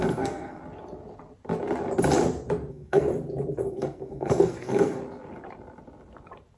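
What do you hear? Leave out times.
A man gurgling and spluttering with a mouthful of hot chocolate poured from a mug, some of it spilling into a plastic tub held under his chin.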